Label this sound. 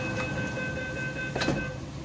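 train door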